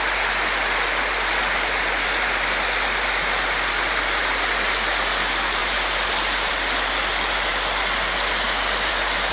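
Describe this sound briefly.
Shallow rocky mountain stream running over riffles, a steady rush of water.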